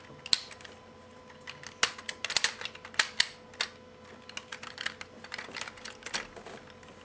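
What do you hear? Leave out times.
Sixshot Transformers toy being transformed by hand: its plastic parts clicking and snapping as they are moved and locked into place. The clicks are sharp and irregular, some single, some in quick clusters.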